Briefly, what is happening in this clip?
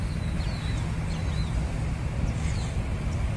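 Birds chirping now and then in short high calls over a steady low rumble.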